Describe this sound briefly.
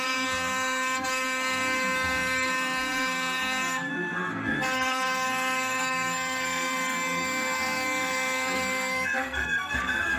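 Truck air horns sounding continuously as trucks pass, several held tones together.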